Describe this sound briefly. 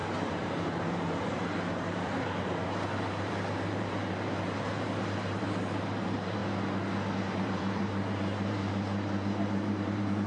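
Jet noise from a Boeing 747-8's four GEnx engines at takeoff power.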